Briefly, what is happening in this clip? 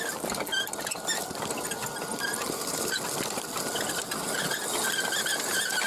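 Axial SCX10 1/10-scale RC truck driving on a gravel track: its electric motor and gear drive whine, rising and falling with the throttle, over the rattle and crunch of small tyres and a towed trailer on loose stones.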